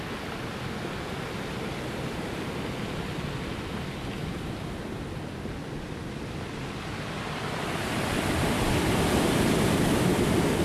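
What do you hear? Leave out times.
Ocean surf: a steady wash of waves, with two larger waves swelling in and falling away.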